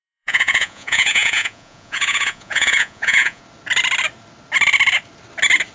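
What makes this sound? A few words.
raccoon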